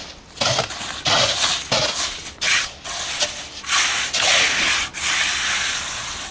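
Scraping of soil: a run of short, irregular scraping strokes, then a longer steady rub from about five seconds in until shortly before the end.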